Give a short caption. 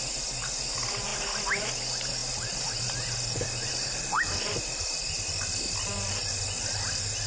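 Night chorus of crickets and other insects, a steady high trilling.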